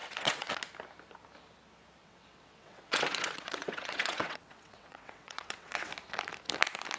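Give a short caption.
Clear plastic bags crinkling and rustling as a boxed figure and its round base are handled and unwrapped, in stretches with short pauses, mixed with light clicks and knocks of plastic parts.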